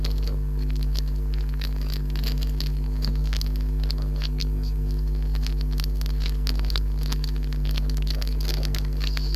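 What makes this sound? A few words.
plastic wrapper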